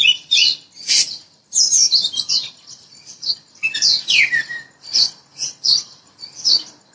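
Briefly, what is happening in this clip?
Wild-caught Oriental magpie-robin singing in its cage: a long, busy run of quick, high chirps and whistled notes.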